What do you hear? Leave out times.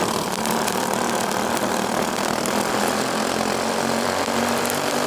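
Briggs & Stratton Animal single-cylinder four-stroke kart engines running at race speed, heard from the driver's helmet, the engine note rising and falling as the kart speeds up and slows with other karts close by. Occasional sharp clicks.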